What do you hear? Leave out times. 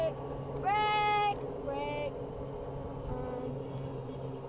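Golf cart running with a steady low hum while riding over a gravel road, with a girl's short high-pitched voice sounds over it.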